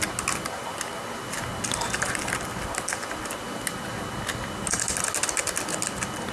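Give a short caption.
Typing on a laptop keyboard: faint key clicks in short bursts.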